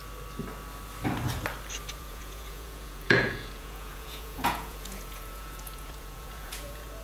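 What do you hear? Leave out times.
A wooden spatula and a frying pan knocking and scraping as saucy chicken pieces are served onto an earthenware plate. There are three separate knocks; the sharpest.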